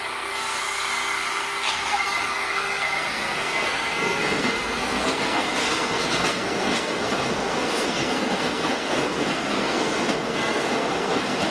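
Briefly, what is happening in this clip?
R68 subway train pulling out of the station.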